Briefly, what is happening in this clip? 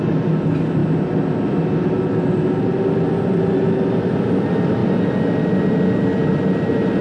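Cabin noise of an Airbus A319-112 taxiing, heard from a window seat over the wing: its CFM56 engines give a steady hum and rumble with several held whining tones.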